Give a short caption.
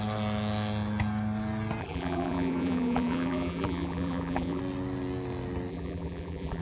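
Propeller engine of an aerobatic RC model plane in flight, revving up and down over and over as the throttle is worked through the manoeuvres.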